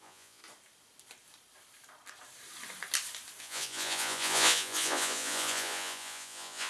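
Protective plastic film being peeled off a table saw's extension table: a crackling, ripping sound that starts about two seconds in and swells to its loudest near the middle. A few light clicks and rustles come before it.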